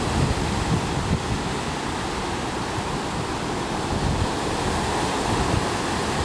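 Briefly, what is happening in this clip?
Ocean surf breaking and washing ashore in a steady rush, with wind buffeting the microphone in low rumbling gusts.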